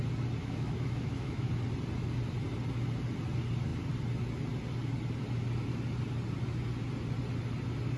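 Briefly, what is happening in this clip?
A 2006 AnsaldoBreda P2550 light rail car running along its track, heard from inside the passenger cabin.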